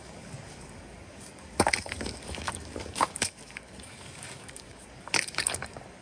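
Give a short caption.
River cobbles knocking and clacking against each other as rocks are moved by hand. The clatters come in short clusters.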